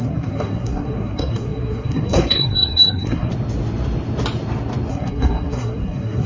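Knocks and clunks of an espresso-style coffee maker being set down and handled on a countertop, with three short high beeps from the machine about two and a half seconds in, over the steady drone of lawn mowers running outside.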